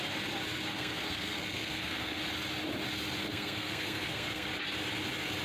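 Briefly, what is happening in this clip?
Gravity-feed air spray gun hissing steadily as it sprays paint onto a van's bodywork, over a steady low hum, with a few light clicks.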